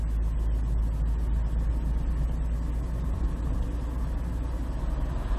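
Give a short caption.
Car driving on a city street: a steady low rumble of engine and tyres.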